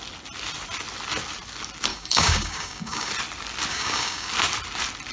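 Plastic bubble wrap crinkling and rustling as hands work it off a figure, with a few sharp snaps, the loudest about halfway through.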